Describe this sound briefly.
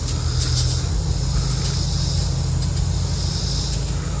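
Rub being shaken from a plastic seasoning shaker onto a rack of ribs, a few faint light rattles and patters of granules. Behind it, a steady high insect trill and a steady low hum.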